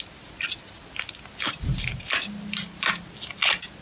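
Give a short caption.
Slime being kneaded and pressed by hand, giving irregular sharp clicks and sticky pops.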